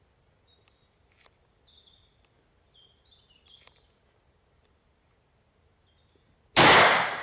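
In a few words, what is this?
gunshot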